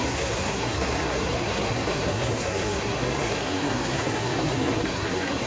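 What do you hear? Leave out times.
Freight cars of a long mixed freight train rolling past close by.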